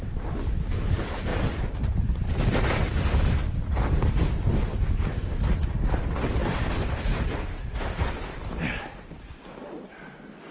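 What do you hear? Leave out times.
Heavy wind buffeting the microphone during a fast ski descent, with skis scraping and hissing over firm, tracked snow through the turns.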